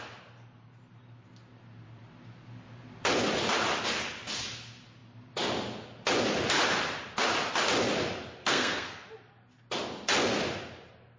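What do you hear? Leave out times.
Handgun shots on an indoor range, each crack ringing off the walls.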